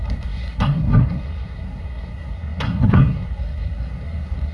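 Patch-lead plugs being pushed into the jacks of a relay trainer panel: several short clicks and knocks, the loudest about three seconds in, over a low steady hum.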